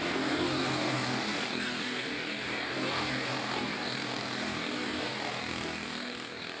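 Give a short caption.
Racing kart engines at full race pace, several overlapping, their pitch rising and falling as the karts accelerate out of corners and lift off into them.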